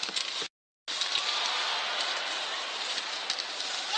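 Ice hockey arena sound: a steady hiss of crowd noise and skates scraping the ice, with a few faint clicks of sticks and puck. The sound cuts out completely for about a third of a second near the start.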